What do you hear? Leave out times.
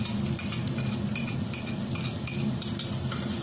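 Stir-frying in a steel wok: pork and wood ear mushrooms sizzling as a spatula scrapes and taps the pan, over a steady low hum.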